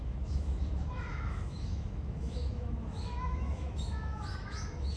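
Outdoor ambience: a steady low rumble with scattered faint, short, high-pitched calls.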